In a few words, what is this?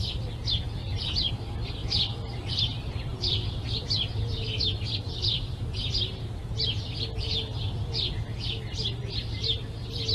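bird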